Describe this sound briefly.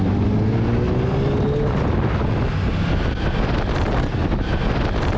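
Yamaha MT-10's crossplane inline-four engine revving up as the bike accelerates.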